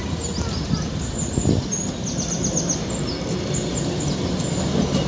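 A euregiobahn diesel multiple unit approaching, a steady low rumble that grows as it nears. Quick runs of high bird chirps come through about two seconds in and again near the end.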